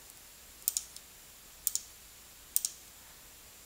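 Three faint computer mouse clicks about a second apart, each a quick press-and-release pair, as keys are pressed on an on-screen calculator emulator.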